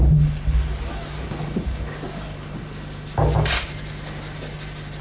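Two dull, loud thumps about three seconds apart, the first the louder, over a steady low electrical hum.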